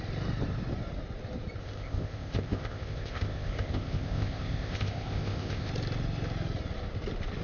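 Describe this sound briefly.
Motorcycle engine running at low speed over a rough gravel track, with wind noise on the microphone and occasional short knocks.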